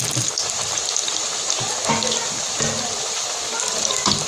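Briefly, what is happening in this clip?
Egg pakoras deep-frying in hot oil: a steady sizzle with scattered sharp pops and crackles.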